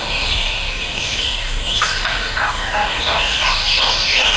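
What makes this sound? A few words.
wild turkey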